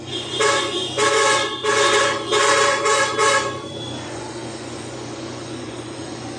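Car horn honking about six short blasts in quick succession, stopping about four seconds in, over the steady hum of idling engines: the convoy signalling its departure.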